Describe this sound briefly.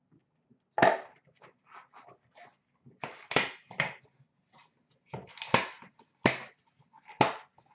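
A sealed hockey-card box being opened by hand: about twenty sharp crackles, rips and snaps of plastic and cardboard packaging, coming irregularly.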